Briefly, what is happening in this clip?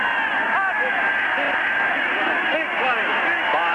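Stadium crowd noise: a dense mass of many voices shouting and cheering without a break, heard through a muffled, band-limited old TV recording.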